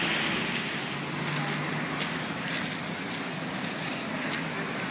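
Steady background noise of city road traffic, with wind on the microphone.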